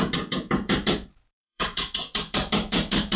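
Chalk tapping against a blackboard in quick, short hatching strokes, about six a second, in two runs with a brief pause about a second in.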